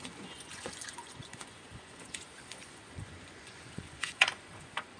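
Water sloshing and dripping as a hand moves through a plastic tub of dirty turtle water, with scattered light knocks and a sharp click just before the end, the loudest sound.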